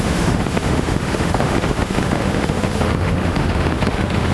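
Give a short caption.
Blade 350 QX quadcopter's brushless motors and propellers.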